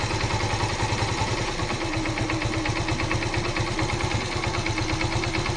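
Yamaha FZ's 153 cc air-cooled single-cylinder four-stroke idling steadily with an even run of firing pulses, heard close at the cylinder, while its carburettor mixture screw is set to where the idle speed holds stable.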